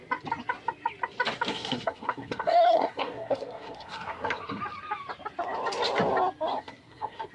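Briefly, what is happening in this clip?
Gamecock roosters crowing over and over, with clucking between the crows.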